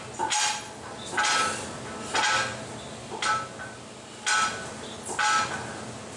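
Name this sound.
barbell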